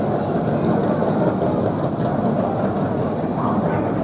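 Steady low rumble of jet airliners taxiing, muffled through the terminal windows.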